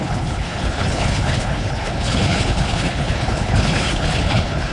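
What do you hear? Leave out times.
Freight train of open coal wagons rolling past close by: a steady rumble of steel wheels with clickety-clack over the rail joints.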